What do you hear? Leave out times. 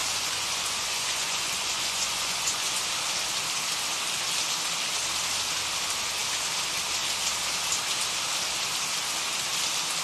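Steady rainfall: an even hiss of rain with faint scattered drop ticks.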